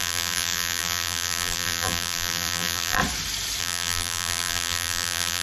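Flour-coated mackerel pieces frying in hot oil in a pan: a steady sizzle, with a faint click about one and a half seconds in and a sharper, louder click a second later.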